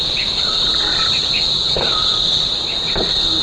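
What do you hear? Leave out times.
Jungle insect ambience: a steady high-pitched insect drone with short, repeated chirps over it, fairly quiet.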